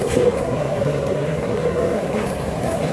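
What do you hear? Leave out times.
Cabin sound of a Bombardier Talent class 643 diesel railcar pulling away: steady diesel engine and drive hum with a few tones slowly rising as it gathers speed, not really loud. A handful of sharp clicks and light rattles from the interior and wheels on the track.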